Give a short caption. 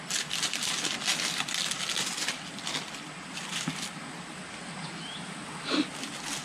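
Leaves rustling and crackling as a leaf-wrapped packet of vegetables, roasted in embers, is pulled open.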